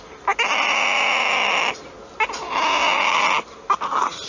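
A small puppy making rough, drawn-out growling noises, three in a row, each about a second long.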